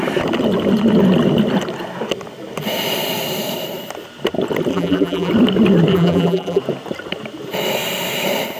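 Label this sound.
scuba breathing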